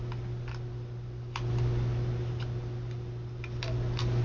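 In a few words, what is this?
wall charger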